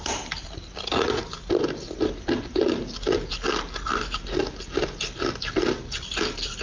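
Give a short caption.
A person biting and chewing hard ice close to the microphone.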